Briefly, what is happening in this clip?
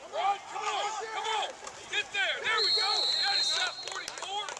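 Several voices shouting across a football field while a play runs.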